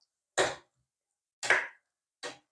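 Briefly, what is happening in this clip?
A cooking spoon stirring and scraping shredded chicken around a frying pan in separate short strokes.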